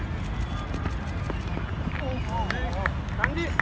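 Players' voices calling out across a cricket ground, starting about halfway through, over a steady low rumble. A few sharp clicks come near the end.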